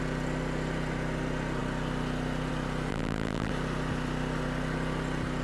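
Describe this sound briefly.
Firman WH03242 dual-fuel inverter generator running steadily on gasoline, with eco mode off and no load drawn yet: a constant, even engine hum that holds the same pitch throughout.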